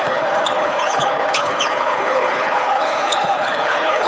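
A basketball being dribbled on a hardwood court, with short sneaker squeaks and faint voices of players and the bench carrying around a mostly empty arena.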